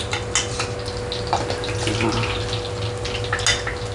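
Anchovy fritters frying in shallow oil: a steady sizzle with scattered crackles and pops, broken by a few sharp clicks of a metal fork against the pan and plate as fritters are lifted out, the loudest about three and a half seconds in. A steady low hum runs underneath.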